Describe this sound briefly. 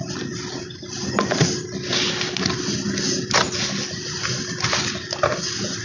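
Damp cement being crumbled by hand and dropped in lumps into a plastic basin holding water: gritty crumbling.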